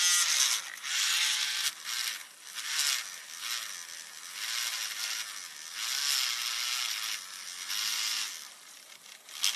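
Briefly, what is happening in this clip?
Small hand-held electric motor tool spinning a model locomotive wheel in a cleaning jig, whirring in several spurts that wind up and down in pitch, with a scraping hiss as the wheel tread is polished with metal polish.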